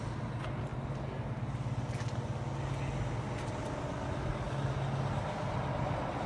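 A car engine idling with a steady low hum.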